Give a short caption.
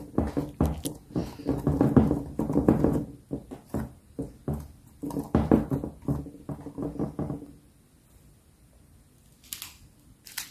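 Hands squishing and poking fluffy slime.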